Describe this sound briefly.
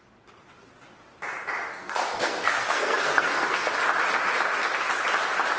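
Congregation applauding.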